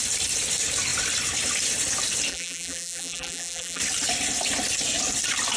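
Kitchen faucet running steadily, its stream splashing over a fish throat held under it and into a bowl of water in a stainless steel sink.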